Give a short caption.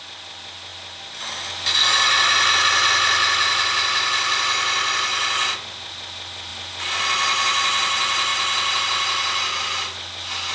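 Belt grinder running while a damascus steel blade is pressed against the abrasive belt in passes: a loud grinding hiss over the motor's steady hum, dropping away in short gaps between passes.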